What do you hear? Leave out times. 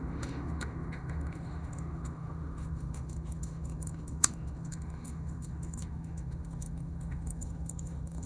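A cat chewing wet cat food off a plate, heard up close: a steady run of small clicks and smacks.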